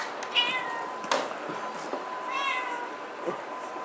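A cat stuck in a cramped hidden space meowing twice, two short calls about two seconds apart, with a few sharp clicks in between.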